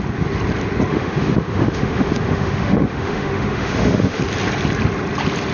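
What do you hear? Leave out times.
Choppy sea water rushing and splashing along the side of a fishing boat, with wind buffeting the microphone and a steady low hum of the boat underneath.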